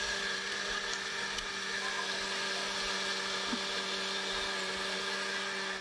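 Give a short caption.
Panasonic countertop blender crushing ice and watermelon into a smoothie.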